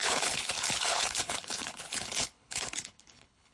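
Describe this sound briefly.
A few light clicks as a trading-card pack is handled.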